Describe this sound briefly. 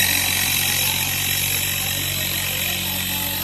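Tractor engine running steadily at idle, with voices in the background.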